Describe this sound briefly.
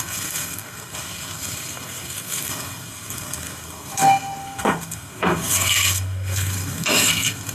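A steel spoon spreading oil over a paratha on a hot tawa, giving sharp ringing metallic clinks in three pairs, with a faint sizzle of oil in between.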